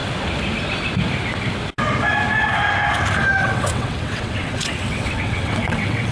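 A rooster crowing once, about two seconds in, a pitched call lasting a second and a half, right after a brief dropout in the sound. A steady high-pitched background runs beneath, with a few light clicks later on.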